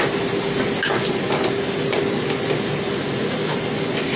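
Chain tie-down and its tensioner worked by hand on a vehicle lashed to an aircraft's cargo floor: a string of irregular metallic clicks and chain clinks, the sharpest about a second in, over a steady hum.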